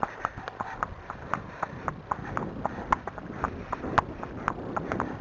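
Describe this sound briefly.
Shod horses' hooves clip-clopping on a tarmac lane.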